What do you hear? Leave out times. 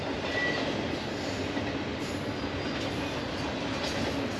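Double-stack intermodal freight cars rolling steadily past: a continuous rumble and clatter of steel wheels on the rails, with a few brief high wheel squeals.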